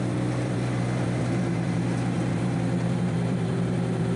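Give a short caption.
Menta Giromix silage unloader-mixer wagon at work, run from a tractor: a steady, loud machine drone with a low, even hum as its rotating cutter drum mills silage off the silo face into the wagon.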